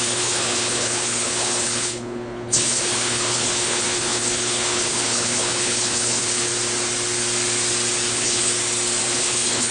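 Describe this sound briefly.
Compressed-air paint spray gun hissing steadily as paint is sprayed.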